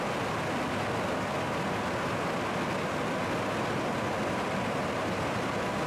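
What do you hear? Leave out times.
Ceccato Hydrus Tech rollover car wash gantry running a pass along a van: a steady, loud rushing noise with a steady high whine.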